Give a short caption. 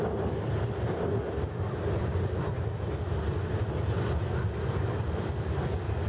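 Long freight train of DB Cargo covered wagons rolling steadily past close by: a continuous loud rumble of steel wheels on the rails.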